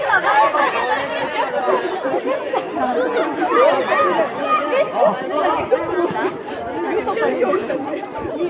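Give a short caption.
Many voices talking and calling over one another in overlapping chatter, with no single voice standing out.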